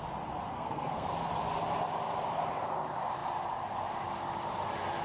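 Semi trucks passing on a highway: a steady roar of tyres on the road with a low diesel engine drone underneath.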